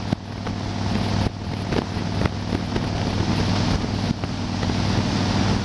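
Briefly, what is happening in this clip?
Yamaha XV1600 Wildstar's V-twin engine running steadily at highway cruising speed, with wind rushing over the microphone.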